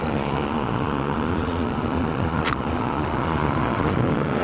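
Steady road traffic: cars running along a busy street, a continuous rumble and hiss with faint engine hum. A single short click a little over halfway through.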